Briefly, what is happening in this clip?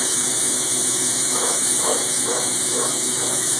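Steady, unbroken hiss of spray polyurethane foam insulation equipment at work.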